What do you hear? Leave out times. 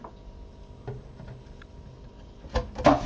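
Large 3D-printed plastic body parts being handled and fitted together: faint rustling and light clicks.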